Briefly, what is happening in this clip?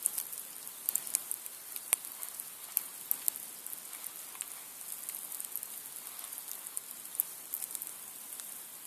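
Nodya log fire, two long logs laid lengthwise one on the other burning along their length, crackling with frequent sharp pops over a steady soft hiss.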